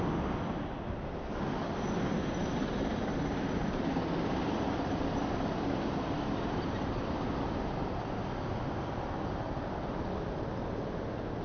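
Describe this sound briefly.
Road noise from a car driving in city traffic.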